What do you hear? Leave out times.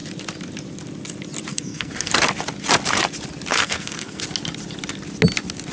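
Irregular crackling, rustling and light knocks, the sound of hands handling dry material.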